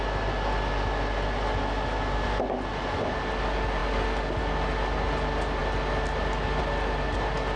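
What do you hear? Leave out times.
A slice of bread frying in a little oil in a nonstick pan on an induction cooktop: a steady sizzle, with a few light knocks of the pan.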